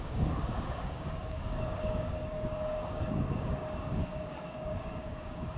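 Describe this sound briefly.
Distant jet engines of a taxiing American Eagle regional jet: a steady high whine that slowly falls in pitch.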